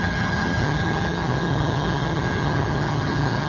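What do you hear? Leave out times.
Kubota rice combine harvester's diesel engine running steadily under load as the machine crawls on its rubber tracks up a steep bank. A low, even engine drone carries a steady high whine over it.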